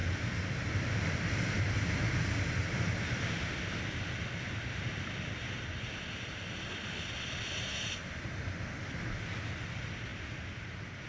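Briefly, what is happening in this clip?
Wind buffeting the microphone and tyre roar from a Volta BCN Sport electric motorcycle riding at road speed, with a faint high whine during the faster stretches.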